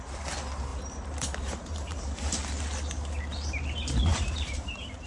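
Outdoor ambience: scattered snaps and rustles over a low steady rumble that stops about four and a half seconds in, with a few short bird chirps about three and a half seconds in.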